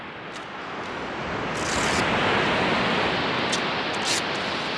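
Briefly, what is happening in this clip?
Surf washing onto a beach.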